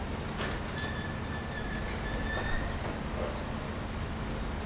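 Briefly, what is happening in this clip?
A heavy engine running steadily, with occasional sharp metal clanks.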